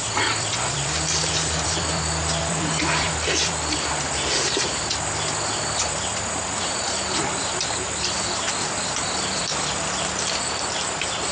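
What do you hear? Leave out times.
A steady high-pitched insect drone, like crickets or cicadas, runs throughout. Over it come scattered short, sharp clicks and smacks of chewing and tearing roasted chicken meat.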